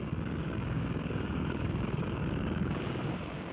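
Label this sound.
aircraft engine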